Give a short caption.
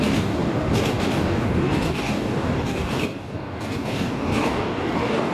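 Container freight train rolling past close by: a steady rumble of the wagons with a rapid run of clicks as the wheels cross the rail joints.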